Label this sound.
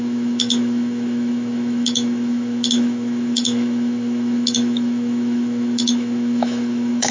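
computer mouse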